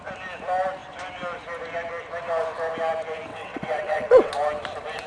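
High-pitched voices cheering and calling out without clear words, over the soft hoofbeats of a horse cantering on sand footing after its jumping round. One sharp cry about three-quarters of the way through is the loudest sound.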